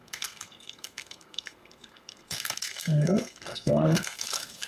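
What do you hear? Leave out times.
Hard plastic parts of a Sentinel 1/12-scale VR-052T Ray action figure being handled: scattered clicks, taps and short scrapes as pieces are fitted together and joints are moved.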